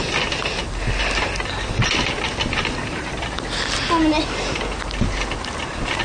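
Soft thumps of people bouncing on a garden trampoline mat, the strongest about one and a half seconds in, with a short vocal sound a little after the middle.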